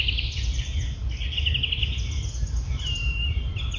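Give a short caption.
Birdsong: several songbirds chirping and singing continuously in overlapping high phrases.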